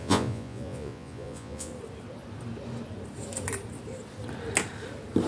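A few sharp clicks and knocks of small craft items being handled on a cutting mat, a wooden clothespin and a plastic glue bottle among them, the loudest a double knock near the end. Behind them, a dove cooing over and over.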